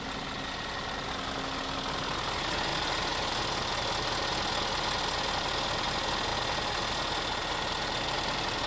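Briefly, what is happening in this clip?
Scania R450 tractor unit's 13-litre straight-six diesel idling steadily, with a diesel knock.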